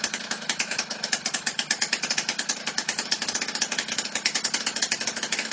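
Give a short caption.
Peugeot TKR scooter engine with a 70cc Top Performance two-stroke cylinder kit, running.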